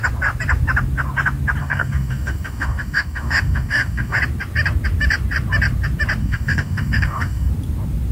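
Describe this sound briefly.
Chukar partridge calling.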